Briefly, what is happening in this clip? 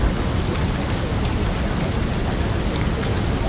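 Steady rain: an even hiss with fine scattered drop ticks, unchanging throughout.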